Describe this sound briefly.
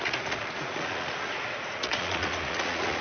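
Foosball table in play: the hard ball struck by the plastic figures and knocking against the table walls, with rods sliding and rattling, as irregular sharp clacks over a steady hall noise.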